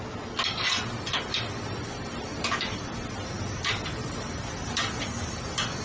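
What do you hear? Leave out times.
Metal wrenches clicking and clinking on the nut and steel bracket of a bicycle chain-tensioner (idler) as its 14 mm bolt is tightened: short, sharp clinks at irregular intervals, some in quick clusters.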